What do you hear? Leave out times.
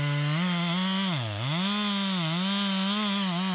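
Stihl MS 462 C-M chainsaw cutting at full throttle, its pitch dipping and recovering under load.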